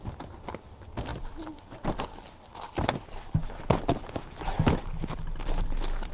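Irregular thuds and knocks of boots landing and hands striking wooden rails as a person vaults a row of low wooden obstacle-course rails.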